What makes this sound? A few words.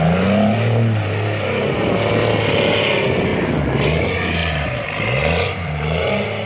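diesel truck engine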